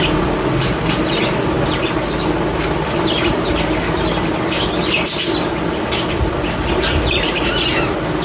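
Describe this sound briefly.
Small pet parrots in a cage chirping and squawking: short, sharp calls scattered irregularly, several at a time, over a steady low hum.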